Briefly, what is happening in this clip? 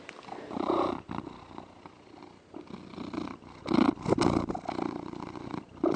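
Big brown tabby cat purring close to the microphone, the purr swelling and fading with each breath, with a few sharp clicks along the way.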